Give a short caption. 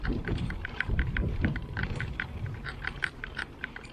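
Giant Trance X 29 full-suspension mountain bike rolling along a dirt singletrack, with a quick, uneven run of sharp clicks and rattles from the bike.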